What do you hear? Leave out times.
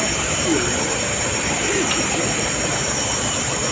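Steady tropical forest ambience: an even wash of noise under a constant high-pitched insect drone, with faint voices now and then.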